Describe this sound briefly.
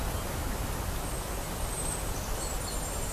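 Outdoor pond-side ambience: a steady low rumble of background noise with a few faint, high, short songbird chirps scattered through it.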